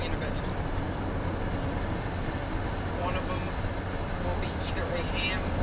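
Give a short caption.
Steady road noise of a car travelling at speed, heard from inside the car: an even rush of tyres and wind over a constant low engine drone.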